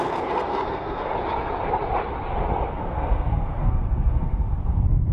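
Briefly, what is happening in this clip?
M142 HIMARS rocket launcher firing a rocket.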